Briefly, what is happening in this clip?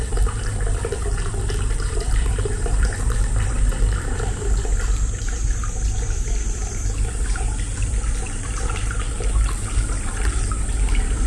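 Hot spring water pouring from a pipe into a stone soaking tub: a steady splashing flow.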